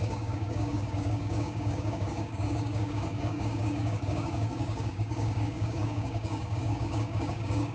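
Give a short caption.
Ford Coyote 5.0-litre V8 running at a steady idle, a loud, even engine sound that holds constant throughout.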